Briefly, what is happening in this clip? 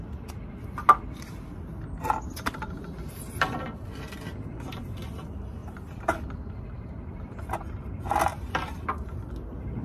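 Wood and tools being handled: irregular knocks and clacks, about nine in all.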